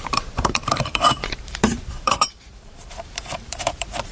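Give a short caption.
Metal electrical junction boxes and their covers being handled.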